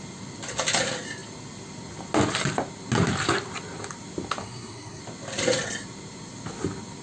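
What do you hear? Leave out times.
Gloved hands scooping crushed red grapes out of a plastic basin and tipping them into a glass carboy through a plastic funnel: intermittent knocks and scrapes of the plastic bowl and wet handling of the grape mash.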